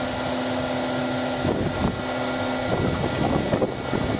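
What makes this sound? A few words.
excavator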